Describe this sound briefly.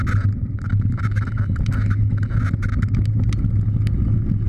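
Mountain bike riding a dirt trail, heard through a camera mounted on the bike: a steady low rumble of tyres and wind with frequent rattles and knocks from the bike over the rough ground.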